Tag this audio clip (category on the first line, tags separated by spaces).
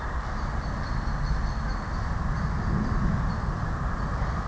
Soundscapes > Nature
raspberry-pi soundscape phenological-recording